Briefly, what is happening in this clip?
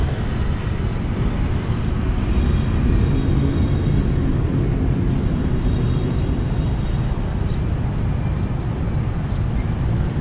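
Street traffic of cars and motorbikes passing on the road beside the sidewalk: a steady engine and tyre rumble.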